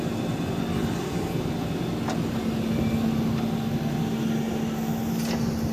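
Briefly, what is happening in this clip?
JCB 3DX backhoe loader's diesel engine running steadily under load with a constant whine, while the backhoe bucket digs into stony rubble, with a few sharp knocks of stone on steel.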